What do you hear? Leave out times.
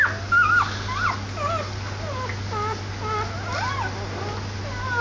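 Five-day-old puppies squeaking and whimpering as they nurse.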